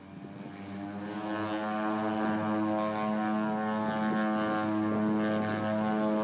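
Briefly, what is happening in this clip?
De Havilland Canada DHC-6 Twin Otter floatplane's twin Pratt & Whitney PT6A turboprops at takeoff power during its takeoff run on the water.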